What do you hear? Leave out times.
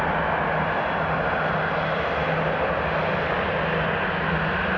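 Boeing 737-800's two CFM56-7B27 turbofan engines running at taxi power as the jet rolls onto the runway: a steady jet rush with a low, even hum under it.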